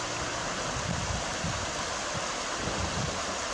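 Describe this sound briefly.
Shallow river rushing over rocks: a steady hiss of flowing water.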